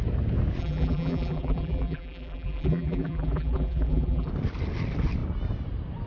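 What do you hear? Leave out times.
Wind buffeting the microphone on a small boat at sea: a steady low rumble.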